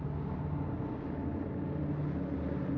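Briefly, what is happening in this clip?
Steady vehicle rumble.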